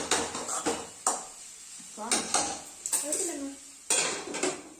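A metal spoon scraping and knocking in a steel pan as a dry vegetable stir-fry is turned over, with a light sizzle, then a steel lid clattering onto the pan about four seconds in, with a second loud clank just before the end.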